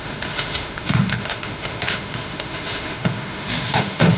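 Light, sharp plastic clicks and snaps at irregular intervals as the plastic clips of a Nokia 6680 mobile phone's antenna module are unlocked and the antenna is worked free of the frame. There is a cluster about one and two seconds in, and two more clicks near the end.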